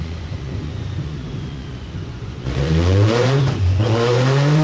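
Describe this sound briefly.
Kawasaki Z900's inline-four engine through a Delkevic 13-inch tri-oval stainless steel end can and de-cat exhaust. Revs fall to a steady idle.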